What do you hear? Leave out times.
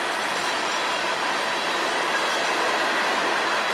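Freight train of steel hopper cars rolling past close by: steel wheels on rail make a steady, loud, unbroken running noise.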